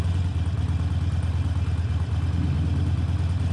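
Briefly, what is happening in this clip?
2020 Harley-Davidson Forty-Eight's 1200 cc air-cooled V-twin, breathing through Khrome Werks slip-on mufflers, running at low, steady revs while riding, with a few brief rises in pitch.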